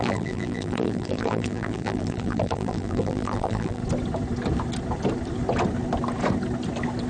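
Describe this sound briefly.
A boat's motor runs with a steady low hum while small waves slap and knock against the hull over and over.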